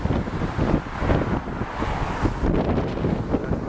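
Wind buffeting the microphone in a moving convertible with the top down, in uneven gusts over a low road rumble.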